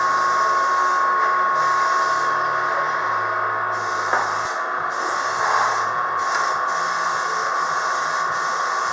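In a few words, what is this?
background hum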